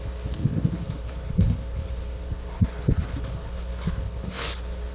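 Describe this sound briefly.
A table microphone on its stand being picked up and handled: a few dull knocks and thumps, over a steady electrical hum from the sound system.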